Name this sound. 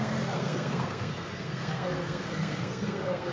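RC car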